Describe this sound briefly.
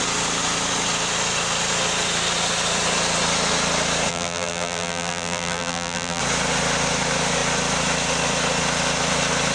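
Lesung mini rice mill running steadily on its small engine while milling dried corn kernels: a constant engine drone under an even hiss of grain passing through the machine.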